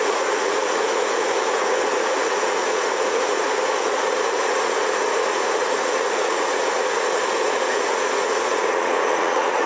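Steady turbine hiss and whine from a parked MV-22 Osprey being readied for takeoff, its rotors not yet turning.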